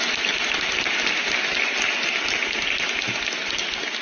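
Audience applause: many hands clapping steadily.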